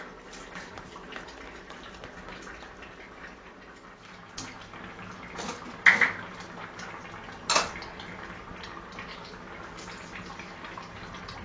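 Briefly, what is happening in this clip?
Cooking sounds: a few sharp knocks and clinks of cookware.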